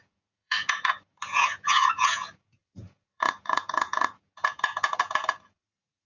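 Wooden cutting board and plastic toy knife being handled and slid about on a table: a string of short scraping and rubbing sounds with silent gaps between them, and a heavier thump-like burst near the end.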